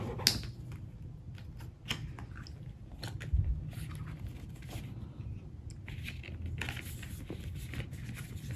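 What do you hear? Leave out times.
Unboxing handling noise: paper and cardboard packaging rustling and crinkling, broken by scattered sharp clicks and knocks as pieces are picked up and set down.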